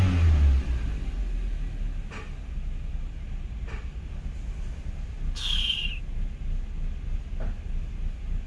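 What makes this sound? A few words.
car engine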